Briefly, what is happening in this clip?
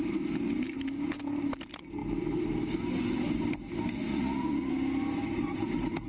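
Tough truck's engine running hard, heard from under the chassis by the exhaust, its pitch rising and falling over and over as the throttle is worked around a rough dirt course. A few sharp knocks come from the truck banging over the bumps.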